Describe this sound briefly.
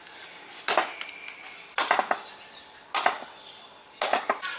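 Meat cleaver chopping into the fibrous husk of a green coconut.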